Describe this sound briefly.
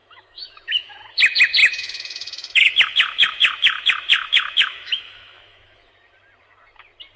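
Nightingale singing.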